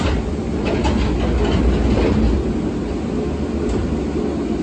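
Passenger doors of a stopped Keihan 7200 series electric train closing: a sharp click at the start, then the doors sliding shut with a run of knocks that is loudest about two seconds in. A faint click comes near the end, over the car's steady low hum.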